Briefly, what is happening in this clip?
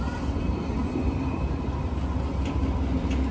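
Alstom Citadis X05 tram passing close by along the platform: a steady low rumble with a steady hum over it.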